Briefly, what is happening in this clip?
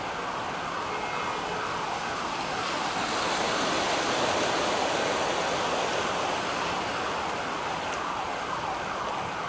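An emergency-vehicle siren sweeping up and down over and over, over a steady rush of water and street noise on a flooded city street.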